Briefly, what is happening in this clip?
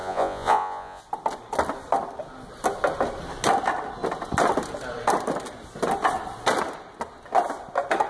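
Forearms and hands knocking against the wooden arms of a Wing Chun wooden dummy (mook jong).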